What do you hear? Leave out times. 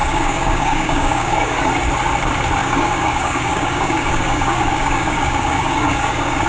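Bathroom sink tap running steadily, water rushing into the basin.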